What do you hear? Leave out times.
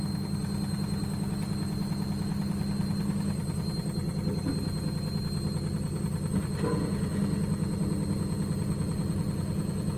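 Logik L814WM16 front-loading washing machine on an interim spin at 600 rpm with an unbalanced load: the drum drives a fast, heavy knocking vibration as the cabinet bangs against the cupboard beside it, over a steady motor whine.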